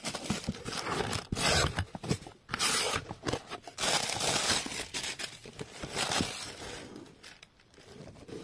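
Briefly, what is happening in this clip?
Cardboard and plastic packaging being torn open and crinkled by hand.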